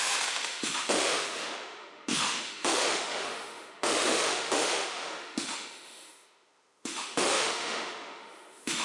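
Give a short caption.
Aerial fireworks display.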